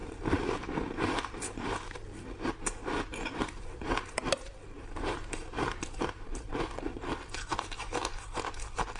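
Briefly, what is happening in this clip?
Chewing and crunching of refrozen block ice coated in matcha powder: a dense, steady run of crisp cracks and crackles as the ice breaks between the teeth.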